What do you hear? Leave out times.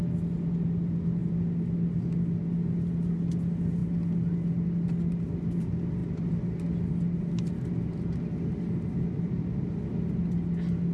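Airbus A330-300's General Electric CF6-80E1 turbofan engines at climb power after take-off, heard inside the cabin as a steady low-pitched noise.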